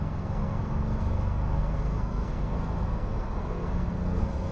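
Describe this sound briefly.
A 1948 GMC Silversides bus's Detroit Diesel 6-71 two-stroke diesel running under way, heard from the driver's seat with road noise.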